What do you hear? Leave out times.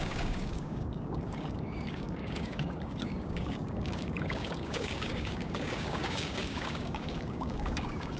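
Steady wind and water noise around a small inflatable boat, broken by a few short sharp knocks.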